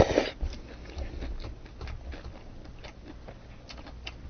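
A brief slurp of cold bibim-guksu noodles right at the start, then faint chewing with small scattered mouth clicks.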